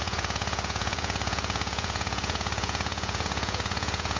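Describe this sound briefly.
Petrol-engine inflator fans running steadily at speed, blowing cold air into hot air balloon envelopes laid out on the ground.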